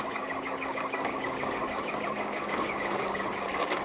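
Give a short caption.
Car driving on a snow-covered road, heard from inside the cabin: a steady dense noise from engine, tyres and road, with a low engine hum that slowly rises and falls in pitch.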